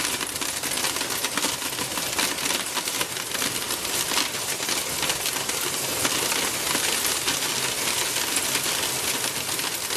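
Small shredded metal scrap pieces pouring off a color sorter's stainless steel chute into a plastic crate: a dense, continuous rattle of tiny metallic clicks. The running sorter adds a steady low hum underneath.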